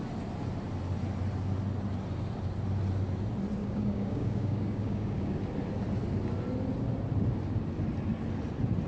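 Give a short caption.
Downtown street traffic noise: a steady wash of car engines and tyres on the road.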